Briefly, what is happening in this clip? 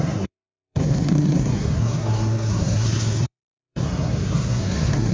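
Steady low rumble and hiss of outdoor background noise.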